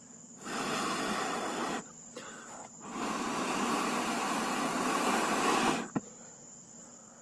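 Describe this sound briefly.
Air blown in repeated gusts onto glowing charcoal to fan it into flame.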